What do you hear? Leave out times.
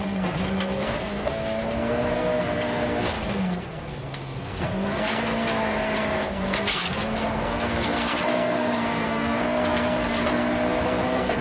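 Toyota Starlet rally car's engine heard from inside the cabin, held at high revs and climbing slowly under full throttle.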